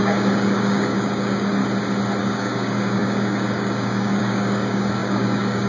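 A faint, steady low electrical hum over a light hiss, with nothing else happening.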